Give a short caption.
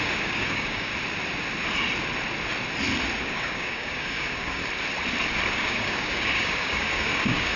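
Seawater sloshing and surging inside a sea cave close to the camera: a steady wash, with a few brief thumps now and then.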